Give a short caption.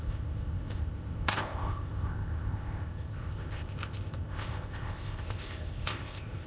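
Paper pages of a large paperback coloring book being turned by hand.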